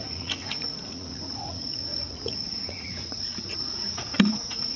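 Insects chirping in a steady high-pitched drone, with small eating and drinking noises and a sharp knock about four seconds in.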